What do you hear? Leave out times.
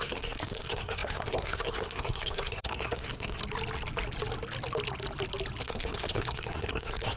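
Steady trickling, flowing water, like a small stream, with a faint wavering tone underneath.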